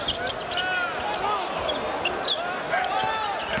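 Live basketball play on a hardwood court: the ball being dribbled and many short sneaker squeaks over the steady noise of an arena crowd.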